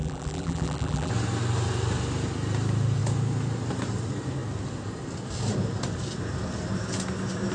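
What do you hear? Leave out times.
Street traffic: passing motor vehicles.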